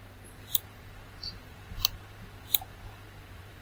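Three sharp computer-mouse clicks about a second apart, with a fainter tick between the first two, over faint room tone with a low hum.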